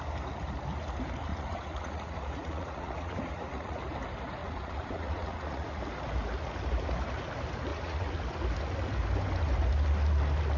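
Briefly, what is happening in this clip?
Spring water running over rocks and gravel in a shallow stream, a steady rushing wash.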